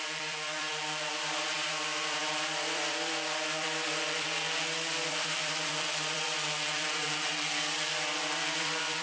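DJI Inspire 1 quadcopter hovering on its four motors and 13-inch propellers, then easing down lower: a loud, steady buzzing hum with a strong low tone and many even overtones, holding one pitch.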